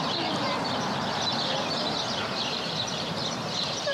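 Many small birds chirping continuously, a dense scatter of short high-pitched chirps over faint outdoor background noise.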